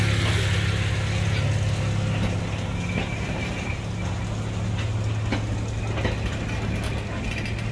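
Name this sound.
diesel locomotive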